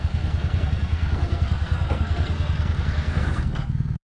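Motorcycle engine idling at a standstill with a low, pulsing beat.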